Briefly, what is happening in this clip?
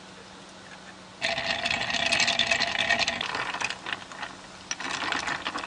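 A rapid rattling clatter with a faint ringing tone, in two spells.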